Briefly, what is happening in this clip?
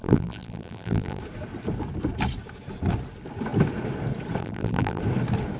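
A kayak moving on the water: a low, rumbling noise with frequent irregular knocks, and wind on the microphone.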